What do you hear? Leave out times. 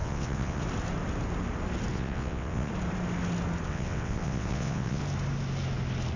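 Yamaha MT-07's parallel-twin engine running through a full Akrapovic titanium exhaust fitted with a dB killer, on the move, under heavy wind noise on the camera's microphone.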